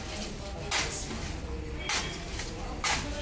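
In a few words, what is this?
knocking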